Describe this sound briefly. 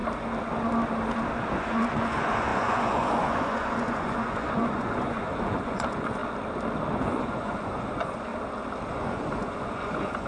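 Steady road and wind noise of a bicycle ride along a road with traffic.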